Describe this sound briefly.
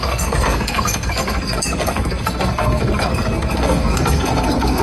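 Ox-driven flour mill (kharas) running: its big toothed iron gear wheel and shaft rattle and clatter steadily as the millstone turns, with a few louder knocks.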